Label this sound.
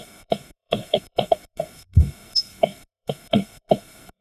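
stylus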